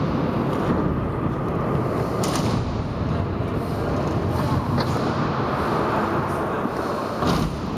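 Skateboard and scooter wheels rolling on wooden skatepark ramps: a steady rolling rumble, broken three or four times by sharp clacks of decks and wheels hitting the ramp.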